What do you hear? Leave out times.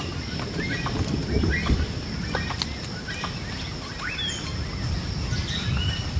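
Forest ambience.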